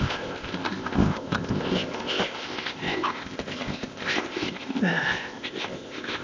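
Footsteps on snow-covered lake ice and ice-fishing gear being handled and packed up: a folding seat and other gear set down with irregular knocks, scrapes and clatter.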